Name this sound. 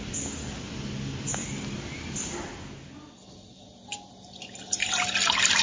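pouring liquid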